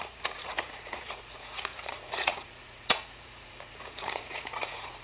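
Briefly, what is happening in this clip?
Paper and plastic rustling and crinkling as an aquarium test kit's instruction booklet and packaging are handled, with a few sharp clicks.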